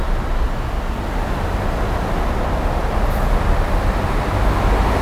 unna, under highway bridge
in dense, slow traffic under a highway bridge. the resonce of the traffic driving fast on the upper track
soundmap nrw - social ambiences and topographic field recordings
1 October, ~17:00